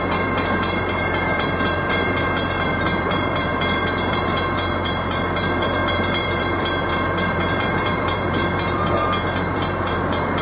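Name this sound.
passenger train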